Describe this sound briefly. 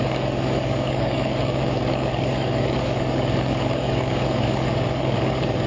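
Hovercraft engine and fan running steadily at cruising speed, a loud, even engine note that holds without change.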